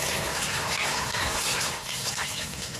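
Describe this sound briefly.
Eggs frying in hot oil in a cast iron skillet.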